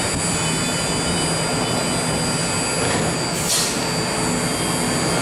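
BART electric train running along the platform track: a steady rumble with an electric whine of several steady high tones, and a brief hiss about three and a half seconds in.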